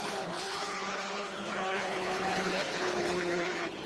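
Racing hydroplanes' engines running flat out across the water, several engine notes wavering up and down in pitch together.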